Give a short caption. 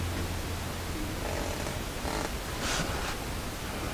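Rustling and light knocks of items being handled and moved about on a cluttered table, coming in irregular bursts.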